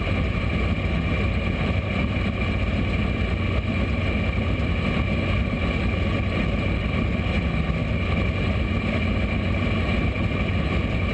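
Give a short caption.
Race car engine idling steadily with the car standing still, heard from inside the cockpit as a loud, even rumble.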